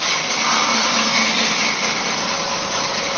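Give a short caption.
Large sawmill band saw running and cutting lengthwise through a thick wooden slab as it is pushed along the table: a steady, dense noise with a faint whine.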